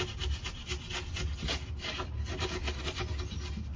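A hand blade scraping and cutting under felt-like sound-deadening underlay on a model railway baseboard, in quick scratchy strokes, several a second.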